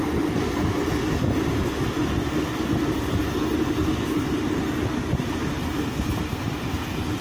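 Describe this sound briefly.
Passenger train running steadily, heard from beside an open coach window: a continuous rumble of the wheels on the rails.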